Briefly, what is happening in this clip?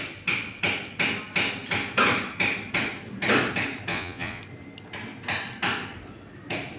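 Kitten licking and chewing wet cat food off a plastic spoon.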